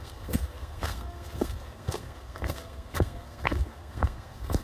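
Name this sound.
footsteps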